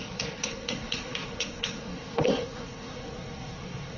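Small metal spatula tapped lightly against the rim of a small plastic chemical jar: eight quick clicks at about four a second, then a single louder knock a little after halfway.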